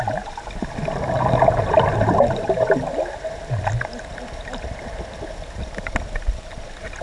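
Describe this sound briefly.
Muffled underwater sound heard through a submerged camera: scattered clicks and knocks over a faint steady hum.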